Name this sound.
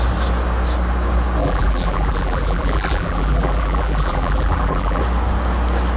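marker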